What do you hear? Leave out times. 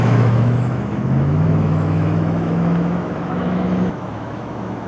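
Highway traffic passing close by.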